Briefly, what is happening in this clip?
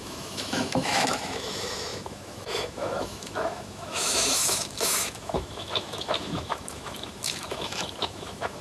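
A person chewing and biting into spicy ramen and sausages close to the microphone, with wet mouth clicks and crunchy bites.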